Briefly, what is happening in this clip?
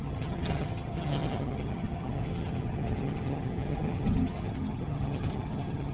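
Scania K280UB city bus heard from inside the cabin while driving along the road: a steady engine and drivetrain hum with road noise.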